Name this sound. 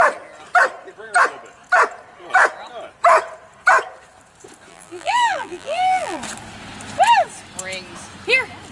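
dog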